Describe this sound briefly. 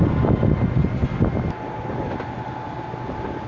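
A steady low engine hum, with wind gusting on the microphone and background voices.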